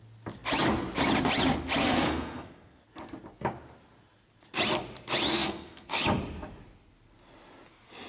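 Cordless drill/driver running in several short bursts as it drives screws through an aluminum plate into the aircraft's sheet-metal cowling.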